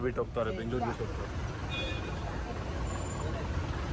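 Passenger minibus's engine and road noise heard from inside the moving cabin: a steady low rumble in traffic, with a voice briefly over it in the first second.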